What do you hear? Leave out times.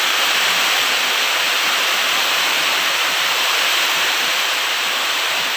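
Loud, steady rushing noise with no separate events in it, resembling falling water.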